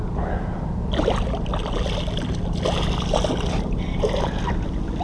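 Water splashing and trickling beside a kayak, with a few short splashes, while a hooked smallmouth bass is reeled in close to the boat.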